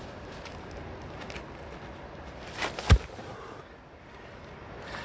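A heavy Japanese lifting stone (chikaraishi) is dropped to the ground: a light knock and then one heavy thud about three seconds in.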